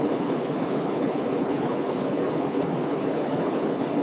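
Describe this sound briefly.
Steady cabin noise inside an Airbus A320 in the climb after takeoff: an even rush of engine and airflow noise heard from a window seat, with no change in pitch or level.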